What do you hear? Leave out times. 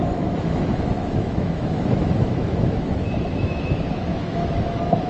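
Steady rumbling road and wind noise from a bicycle ride over city streets.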